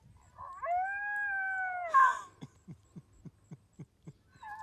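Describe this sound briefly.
Animal cries: a few short yelps.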